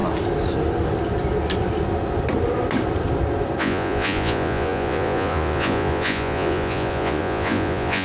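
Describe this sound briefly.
Hammer blows ringing on steel, about twenty sharp irregular strikes, driving a chisel against the ground-down pulley of a 1969 Cadillac Eldorado's seized air-conditioning compressor to knock it off.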